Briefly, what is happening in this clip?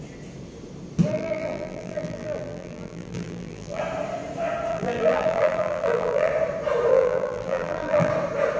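Basketball players' voices shouting and calling out across a covered court, with occasional sharp thuds of the ball hitting the concrete floor.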